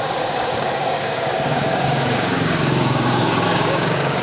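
Steady rushing roar of a gas burner under a pot of frying oil. A small engine's low, rough hum swells in from about one and a half seconds in.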